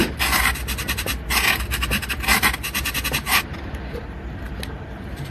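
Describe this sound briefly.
Rough scratching of wood against thermocol foam as hands work a small wooden plate into the foam fuselage.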